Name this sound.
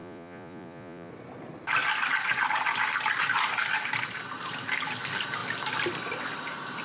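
water tap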